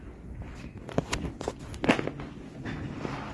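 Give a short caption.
Footsteps across a carpeted floor: a few soft, irregularly spaced steps and light knocks.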